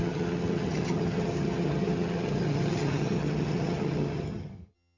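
Versatile four-wheel-drive tractor's diesel engine running steadily, a low even drone heard from inside the cab. It fades out near the end.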